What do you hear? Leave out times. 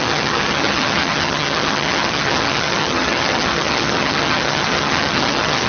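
Twin waterfalls pouring down a stepped rock face: a steady, even rush of falling water.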